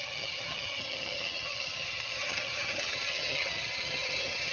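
Electric ride-on toy car's battery motors and plastic gearbox whining steadily as it drives, the pitch wavering slightly with speed.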